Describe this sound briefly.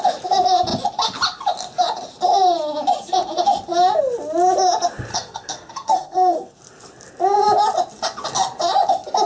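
A baby laughing hard in repeated runs of short, high-pitched laughs.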